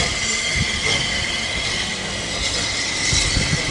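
Steam locomotive hissing steadily as it moves slowly, with an uneven low rumble beneath the hiss.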